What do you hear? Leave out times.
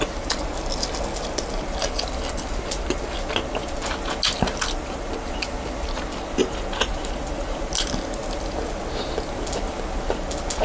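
Close-up chewing and biting of grilled beef sausage, with wet mouth clicks and a few sharper clicks scattered through.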